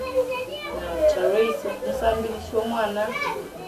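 A woman talking steadily in a language other than English, in an interview.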